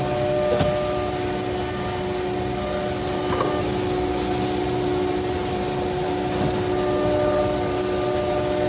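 Dual-spindle CNC nesting router running, its two spindles cutting a wood panel: a steady whine over a noisy rush, with a couple of sharp ticks about a second in and again past the middle.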